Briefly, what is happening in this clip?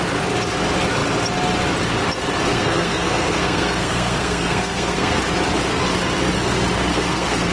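IMT 577 tractor's diesel engine running steadily.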